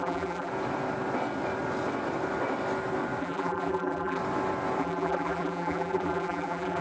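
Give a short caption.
Ainokaze Toyama Railway 413 series electric train heard from inside the carriage, running at a steady speed: a constant rumble with a steady whine of several tones and occasional faint clicks.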